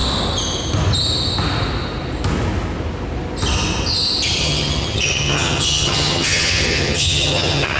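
Basketball play on an indoor court: a ball bouncing on the floor with repeated thuds, and many short high-pitched squeaks from sneakers on the court surface.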